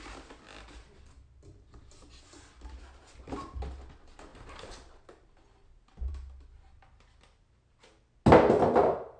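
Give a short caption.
Foam packing blocks being handled and pulled off a stand mixer.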